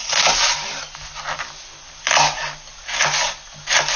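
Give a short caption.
A kitchen knife chopping shallots on a plastic cutting board.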